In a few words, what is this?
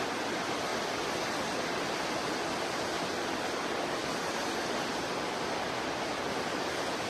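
rushing noise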